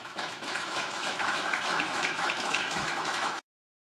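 Audience applauding, swelling in the first half second, then cut off abruptly about three and a half seconds in.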